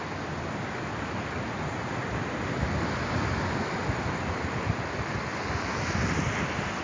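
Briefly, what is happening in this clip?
Ocean surf on a flat sand beach: a steady hiss of breaking waves and foam washing over the shallows.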